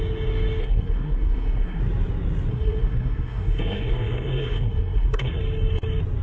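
A telephone ringback tone sounds three times, each a steady beep of about a second, from an outgoing call on the car's speakerphone. Under it runs the steady road and engine rumble of a moving car's cabin.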